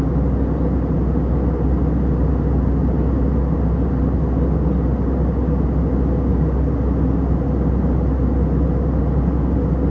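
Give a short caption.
Steady, even cabin noise of an Airbus A320 airliner, the deep rumble of its engines and rushing air heard from inside the passenger cabin.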